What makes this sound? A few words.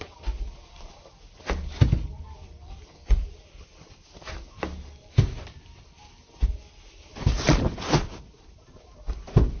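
knocks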